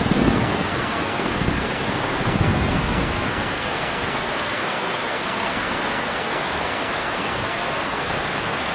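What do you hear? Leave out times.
Steady rain falling.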